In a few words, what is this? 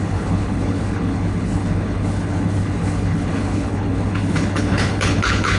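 massage tapping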